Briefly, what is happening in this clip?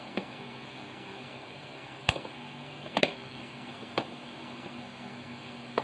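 Plastic DVD case being handled on a wooden table: a scattering of sharp clicks and knocks, a quick double click among them, over a steady low hum.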